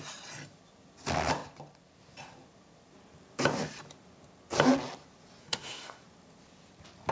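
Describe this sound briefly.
A kitchen knife cutting eggplants on a wooden cutting board: about eight unevenly spaced cuts, some short chops onto the board and some longer slicing strokes through the length of the eggplant.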